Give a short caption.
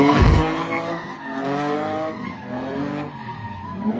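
BMW E46 3 Series coupe's engine revving up and down again and again while doing donuts, its rear tyres squealing and skidding on the asphalt.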